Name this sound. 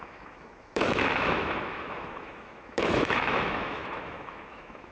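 firework cake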